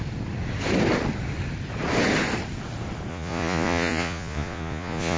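Beach ambience of gentle surf and wind on the microphone, with a soft swish about every one and a half seconds.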